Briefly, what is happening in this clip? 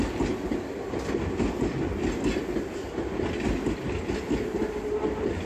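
A Seibu commuter electric train running along the tracks, its wheels clicking rhythmically over the rail joints.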